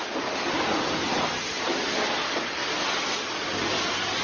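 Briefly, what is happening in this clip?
Car wash pressure wand spraying a steady, loud jet of water onto a car's body panels and windows, a continuous hiss.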